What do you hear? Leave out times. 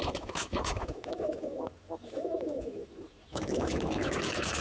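Domestic pigeons cooing.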